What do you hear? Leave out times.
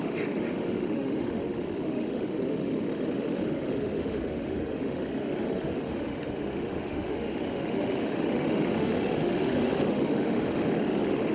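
Steady rushing noise of ocean surf and wind, slowly swelling and easing.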